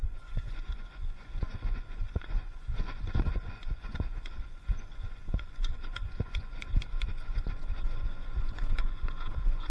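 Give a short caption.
Mountain bike on a dirt forest trail, heard from a handlebar-mounted camera: a continuous low rumble and thumping of the frame and wheels over rough ground. It is first pushed uphill.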